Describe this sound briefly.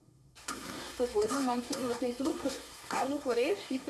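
Small pieces of beef frying in spiced oil in a karahi, sizzling steadily as a spatula stirs them.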